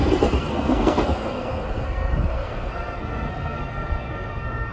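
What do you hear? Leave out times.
Metra commuter train horn sounding a brief blast.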